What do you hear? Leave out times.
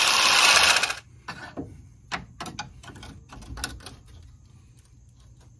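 Metal parts and hand tools clicking and clattering while a new sway bar end link is fitted to a truck's front suspension.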